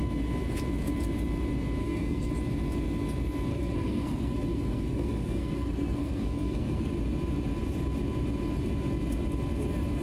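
Jet airliner cabin noise in flight, heard from a window seat beside the wing-mounted turbofan engine: a steady loud low rumble with a thin, unchanging high whine over it.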